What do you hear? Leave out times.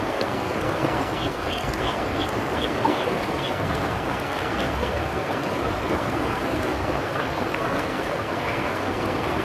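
Steady rush of fast-flowing river water. Several times, short runs of quick, high chirps from a bird sound over it.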